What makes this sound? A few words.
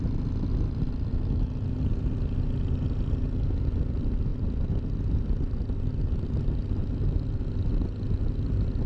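motorcycle engine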